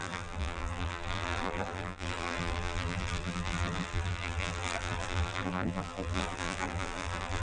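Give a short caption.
Mountain bike descending a rough dirt trail at speed: tyres running over loose dirt and the bike rattling and knocking over bumps, under a heavy rumble of wind on the microphone.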